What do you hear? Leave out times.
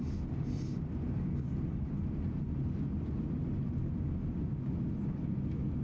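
Steady cabin noise of an Airbus A350-900 taxiing: a low rumble from its Rolls-Royce Trent XWB engines at taxi power, with a faint steady hum.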